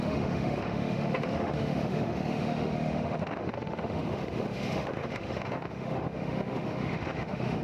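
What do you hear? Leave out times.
Motorcycle engine running on the move, heard through a helmet-mounted phone with wind rushing over the microphone.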